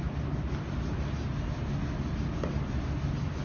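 Body filler (Bondo) being spread and scraped onto a car body panel with a spreader, a steady scratchy rubbing.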